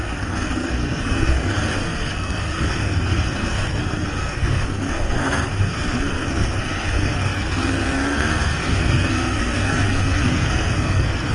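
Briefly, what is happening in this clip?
Off-road racing motorcycle running hard at speed, heard through heavy wind rush on a helmet-mounted camera, with a few sharp knocks from the rough ground.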